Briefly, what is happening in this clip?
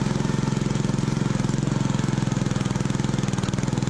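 Homemade garden tractor's 6.5 hp single-cylinder engine running steadily under load while plowing wet snow with a front blade.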